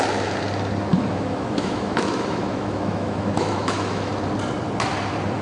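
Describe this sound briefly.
Squash ball being hit back and forth.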